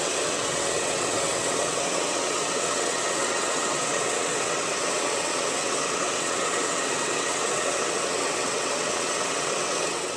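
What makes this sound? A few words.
hair dryer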